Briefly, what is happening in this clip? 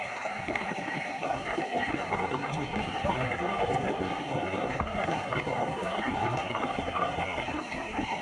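Underwater sound picked up through a dive camera's waterproof housing: a steady watery hiss full of fine crackling clicks, with a faint steady high tone underneath.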